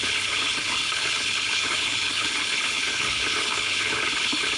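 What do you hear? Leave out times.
Electric kettle heating water: a steady hiss that grows slowly louder as the water nears the boil.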